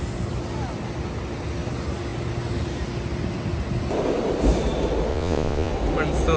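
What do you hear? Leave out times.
City street traffic noise with a steady hum.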